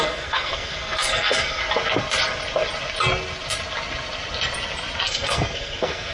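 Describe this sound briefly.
Irregular clinks and scrapes of a utensil against a steel cooking pot as chili ingredients are stirred in and added, over a faint sizzle from the pot on the wood stove.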